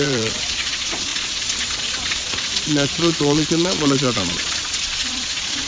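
Water splashing steadily down a small artificial rock-cascade waterfall, a continuous hiss.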